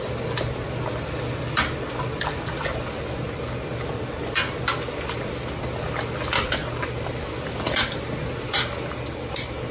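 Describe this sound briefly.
Hands separating cabbage leaves in a steel pot of hot water.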